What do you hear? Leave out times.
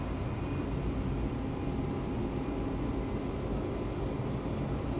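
Steady jet-turbine whine over a low rumble, holding several constant tones throughout.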